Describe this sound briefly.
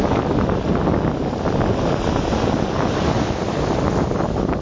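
Wind buffeting the microphone in a steady, dense low rumble, with sea waves washing underneath.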